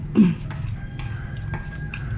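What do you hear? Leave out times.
Spoons and forks clicking against plates during a meal, over a steady low hum.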